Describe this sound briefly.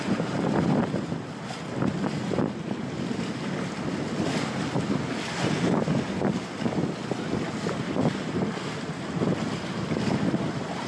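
Wind buffeting the microphone on a moving boat over a steady rush of sea water.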